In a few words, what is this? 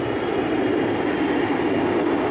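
subway train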